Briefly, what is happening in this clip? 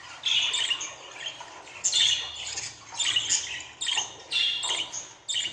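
Female budgerigar chirping and chattering in quick runs of short, high calls, with brief pauses between runs.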